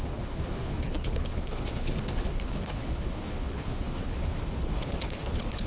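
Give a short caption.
Typing on a computer keyboard.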